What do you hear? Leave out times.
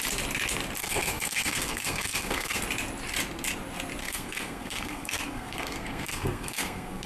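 Square-1 puzzle being turned by hand.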